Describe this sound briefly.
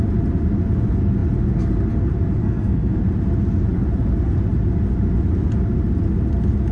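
Cabin noise inside a Boeing 787 during take-off: a loud, steady rumble of the jet engines at high thrust, with a faint constant hum running through it.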